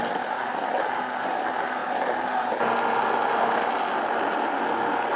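Immersion blender running steadily, puréeing a simmered tomato, pepper and spice curry sauce into a smooth curry. Its tone shifts slightly about two and a half seconds in.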